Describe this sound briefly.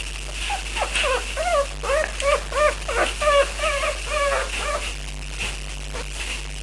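Dogue de Bordeaux puppies, 38 days old, whimpering in quick runs of short, high calls.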